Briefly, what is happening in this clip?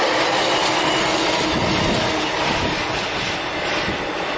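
Bogie tank wagons of a fuel oil train rolling past on the rails, wheels clattering over the track.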